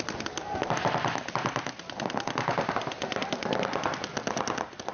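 Paintball markers firing in rapid, overlapping streams of shots, many shots a second.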